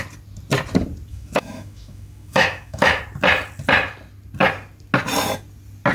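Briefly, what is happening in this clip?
Green beans being chopped with a kitchen knife on a wooden cutting board.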